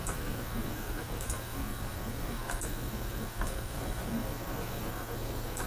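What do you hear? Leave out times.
Computer mouse clicking.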